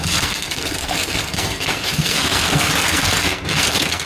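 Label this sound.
plastic wrap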